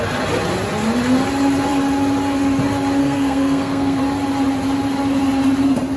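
Electric blender at a juice counter spinning up about a second in, then running at a steady pitch, over a steady wash of street traffic.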